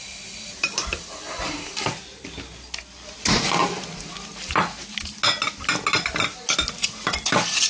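Kitchenware being handled: a stainless steel pot and a plate knocking and clinking. Scattered light clicks, two louder knocks about three and a half and four and a half seconds in, then a run of quick clinks near the end.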